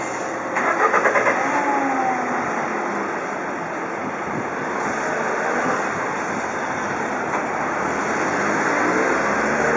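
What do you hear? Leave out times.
Street traffic ambience.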